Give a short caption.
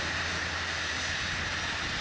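A Boeing 737's twin turbofan engines running at idle as the jet taxis in to its stand, a steady rumble under a high whine that slowly falls in pitch.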